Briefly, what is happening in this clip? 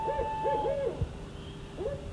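Owl hooting.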